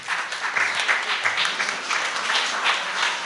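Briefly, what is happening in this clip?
Audience applauding with a steady stream of hand claps.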